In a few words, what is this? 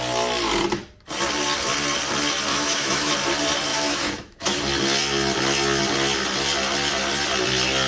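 electric ratchet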